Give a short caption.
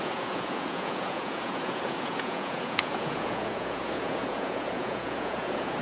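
Octopus and mushroom curry simmering in a pan over a fire: a steady hissing and bubbling, with a few faint clicks.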